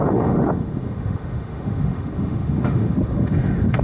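Low rumble of a car driving, road and wind noise, with wind on the microphone.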